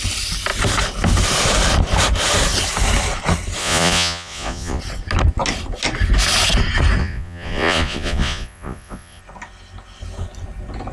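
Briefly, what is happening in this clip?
Small dogs, a Shih Tzu and a Chihuahua, scuffling and playing with a chew toy on a hardwood floor: irregular scraping, knocking and clicking in two noisy spells, with a quieter stretch between.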